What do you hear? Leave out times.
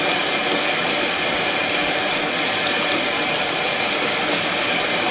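Kuppet twin-tub portable washer's wash tub agitating a load of towels and a rug in water: a steady motor hum with churning water.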